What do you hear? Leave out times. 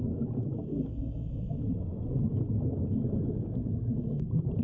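Scuba breathing heard underwater through a regulator: a continuous low bubbling rumble of exhaled air.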